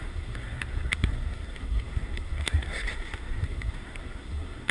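Snowboard gliding through deep powder snow: a low, steady rumble with scattered light clicks and taps, and a faint hiss of snow about three seconds in.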